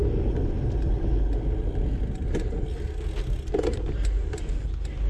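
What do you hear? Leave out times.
Steady rumble of a cyclocross bike riding fast over a dirt course: wind on the microphone and tyres on the ground, with frequent short clicks and rattles from the bike going over bumps.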